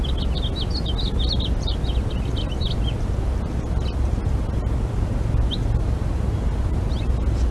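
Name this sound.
bird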